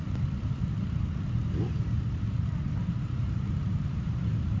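Many motorcycle engines running together at idle in a dense, steady low rumble, rising quickly from silence at the start.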